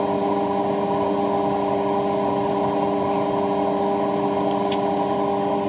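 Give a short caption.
A steady, unchanging hum of several held tones, starting and stopping abruptly.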